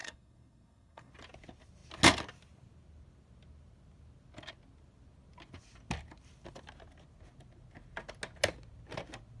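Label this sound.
shrink-wrap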